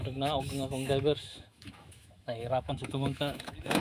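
A man talking, with a short spoken 'oh, okay' near the end; only speech is heard.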